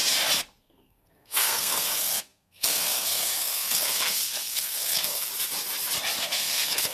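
Compressed-air blowgun blasting in three bursts: one ending just under half a second in, a short one about one and a half seconds in, and a long one of about four seconds ending near the end. It is blowing drilling debris away from the freshly drilled holes in the truck's body panel.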